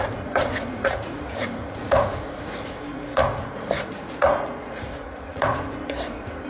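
Wooden spatula stir-frying cooked rice in a non-stick pot, knocking against the pot about eight times at uneven intervals.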